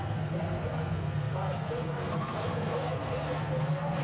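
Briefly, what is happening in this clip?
Engines of several racing vans lapping an oval track, a continuous drone of mixed engine noise, with indistinct voices over it.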